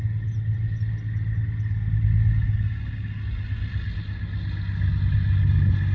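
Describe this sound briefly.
Diesel semi truck pulling a tanker trailer, a low engine rumble that grows louder as the truck approaches.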